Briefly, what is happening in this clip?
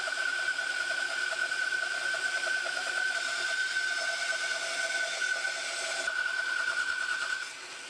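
Bandsaw ripping a wooden board lengthwise, a steady high whine over the noise of the cut.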